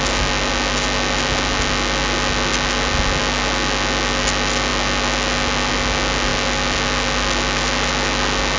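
Steady electrical mains hum with hiss, an even buzz of many fixed tones, with a few faint ticks over it.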